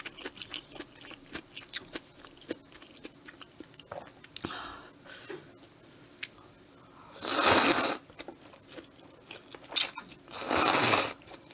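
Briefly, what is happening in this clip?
Close-miked eating of spicy stir-fried squid with udon noodles.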